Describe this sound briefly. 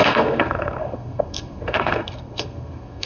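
Small plastic parts being handled by hand: clear airline tubing, an inline check valve and a small air pump, giving rustling and several bursts of quick clicks and rattles.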